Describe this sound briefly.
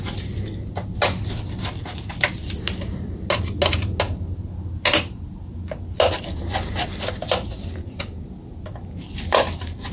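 Hand screwdriver tightening screws into the metal shield plate of an opened Optoma HD20 DLP projector: scattered, irregular clicks and ticks of the bit, screws and sheet metal.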